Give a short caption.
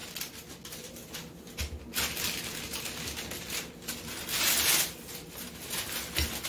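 Parchment paper crinkling and rustling as dough is rolled between two sheets with a wooden rolling pin, in repeated bursts.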